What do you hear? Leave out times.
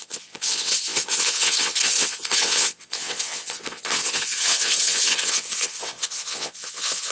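Paper rustling and crinkling in irregular bursts as the pages, envelope pockets and tucked cards of a handmade junk journal are handled and turned.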